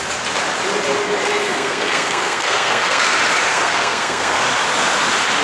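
Steady noise of an ice hockey game in play in an arena: skates scraping and carving on the ice amid the general hubbub of the rink.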